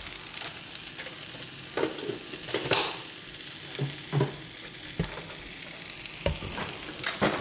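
Steak, rice and fresh basil sizzling in a frying pan with a steady hiss, stirred with a spatula at first. Several short knocks and clatters come on top of it.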